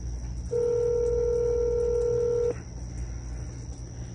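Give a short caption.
Phone call ringback tone playing through a smartphone's loudspeaker.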